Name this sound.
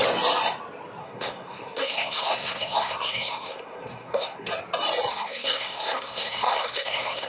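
spoon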